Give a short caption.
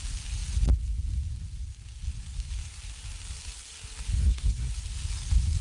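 Ground-beef balls and bacon sizzling on a hot Blackstone flat-top griddle, a steady high hiss as the meat sears.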